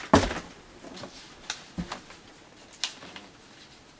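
A sharp knock a moment in, then a few light clicks and taps, as of things being moved and handled in a small room.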